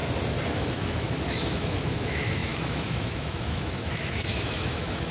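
Crickets trilling in a steady, high, even chorus over a low rumble.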